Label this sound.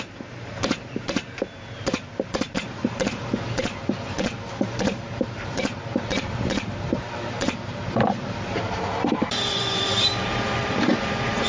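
nail gun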